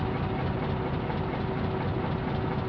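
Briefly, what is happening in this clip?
Large two-stroke opposed-piston diesel engine running steadily at about 300 rpm: a dense mechanical clatter and rumble with a constant whine over it.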